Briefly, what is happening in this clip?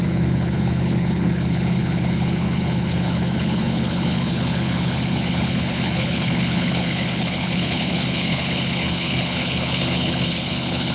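Race jet boat engine running loud and steady.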